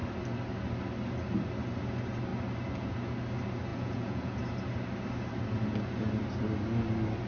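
A steady low mechanical hum, with a single light knock about a second in.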